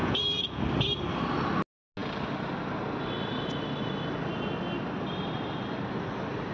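Steady outdoor background noise of a crowded open-air festival with short high tones now and then. The sound drops out completely for a moment about two seconds in.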